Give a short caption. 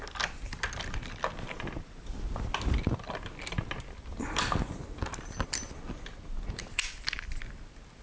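Hand tools working on a motorcycle's front fork: irregular metallic clicks, clinks and knocks with short scraping sounds, as the fork pinch bolts are tightened.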